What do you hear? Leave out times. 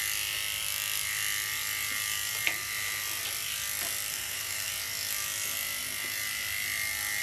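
Electric dog-grooming clippers running steadily as they are worked through a toy poodle puppy's coat, a continuous buzzing hum with a high whine.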